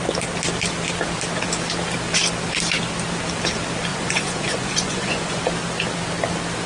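Newborn kittens nursing: faint, irregular wet clicks and smacks of suckling, several a second, a couple slightly louder about a second and two and a half seconds in.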